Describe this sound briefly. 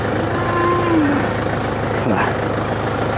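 A cow lowing.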